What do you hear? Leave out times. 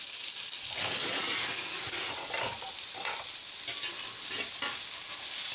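Potato-coated cheese sandwiches sizzling in a margarine-greased ridged grill pan, with scrapes and knocks of a metal spatula against the pan as they are turned.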